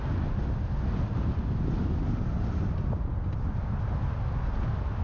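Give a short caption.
Steady low wind rumble on the microphone of a camera moving along a city street, with road traffic swelling and fading a few times.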